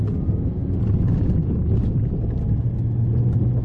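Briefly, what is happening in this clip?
Mitsubishi Pajero Mini's engine running, heard from inside the cabin as it drives along a rough dirt forest road, its note rising and falling with the throttle. Occasional knocks and rattles come from the bumpy road surface.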